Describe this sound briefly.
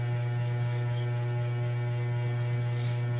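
Steady electrical hum.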